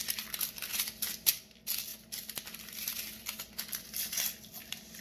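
Small paper packets of raw sugar crinkling and tearing as they are opened and emptied into a plastic food-chopper bowl: a run of quick papery crackles.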